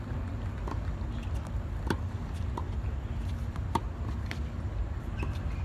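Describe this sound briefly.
Tennis rally on an outdoor hard court.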